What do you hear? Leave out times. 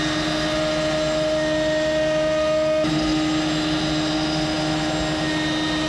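CNC router spindle running at a steady high speed, its bit cutting a profile into an MDF board, with a steady high hum.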